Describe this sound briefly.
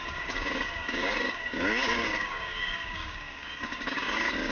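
Dirt bike engine heard from on the bike, revving up and down with the throttle over a rough trail, its pitch rising and falling constantly.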